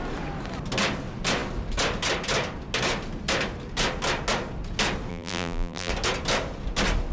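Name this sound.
bangs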